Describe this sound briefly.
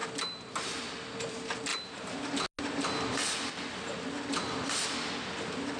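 Roll-film zipper bag-making machine running.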